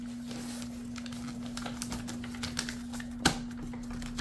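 A sheet of paper rustling and ticking as hands fold it and press its creases flat against a wooden tabletop, with one sharper tap about three and a half seconds in. A steady low hum runs underneath.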